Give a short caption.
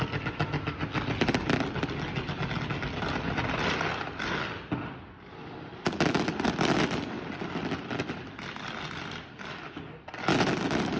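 Fireworks display: dense, rapid crackling and popping mixed with volleys of bangs.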